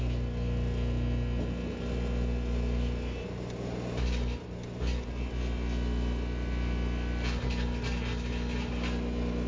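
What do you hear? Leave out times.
Microwave oven running with a steady electrical hum while a plasma ball from a candle flame buzzes and crackles inside the cavity.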